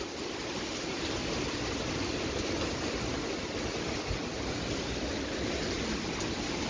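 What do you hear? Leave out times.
Heavy hurricane rain and wind.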